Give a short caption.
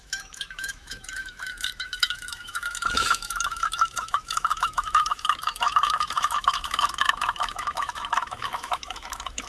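Espresso from a ROK manual lever espresso maker trickling and dripping in a thin stream into a mug, with a faint ringing tone that slowly drops in pitch as the shot runs.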